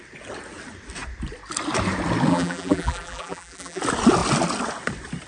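Paddle strokes in the river beside a wooden canoe: water splashing and swirling, with a few sharp knocks, faint at first and louder from about a second in.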